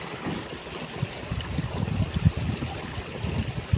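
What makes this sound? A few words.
stream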